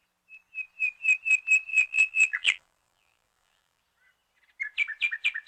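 A bird singing two phrases of quick, evenly repeated high chirps, the first about eight notes long, the second shorter, near the end.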